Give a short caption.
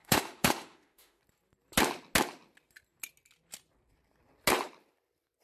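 Pistol fired rapidly in a practical shooting course of fire.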